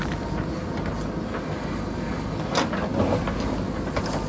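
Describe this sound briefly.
JCB backhoe loader's diesel engine running steadily while it digs into the hillside.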